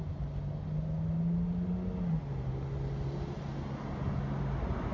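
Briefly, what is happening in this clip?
Road traffic passing close by: several vehicles go past one after another, each swelling and fading.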